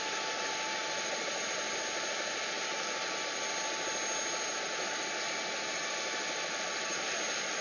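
EcoStar (Airbus EC130) tour helicopter's turbine engine and rotors running, heard from inside the cabin as a loud, steady rushing with a faint high whine.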